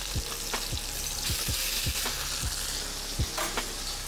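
Chicken breasts searing in hot avocado oil in a skillet, sizzling steadily with frequent small pops of spattering oil, just turned over to brown the second side.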